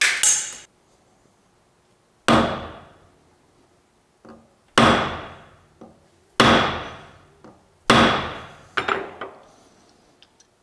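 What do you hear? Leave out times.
Hammer blows on a steel pin in a saw helper handle's metal fitting, set on the anvil face of a bench vise: the pin is being peened over.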